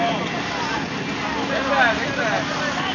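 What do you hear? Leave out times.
Portable fire pump engine running steadily, with people shouting and cheering over it.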